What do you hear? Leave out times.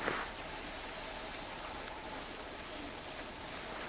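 Insects singing in woodland undergrowth: a steady high-pitched trill with a faint regular pulse.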